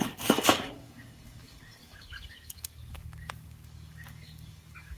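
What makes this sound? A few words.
grill lid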